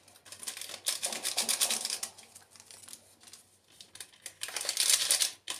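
Small vanilla sachets crinkling as they are squeezed and shaken out over a mixing bowl, in two bouts of crackly rustling.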